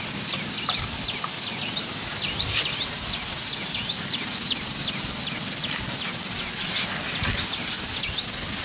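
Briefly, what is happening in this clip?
Insects chirring steadily in one unbroken high-pitched tone.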